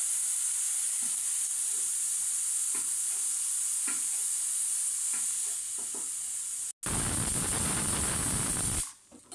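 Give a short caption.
Aluminium pressure cooker whistling, venting steam through its weighted valve.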